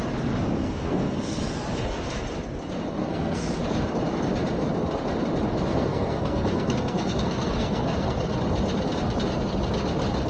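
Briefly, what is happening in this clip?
Wooden roller coaster train running along its track, a loud steady rumble and clatter.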